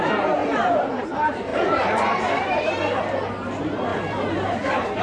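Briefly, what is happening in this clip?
Several voices talking and calling out over one another at once, with some higher-pitched shouts among them; no single speaker stands out.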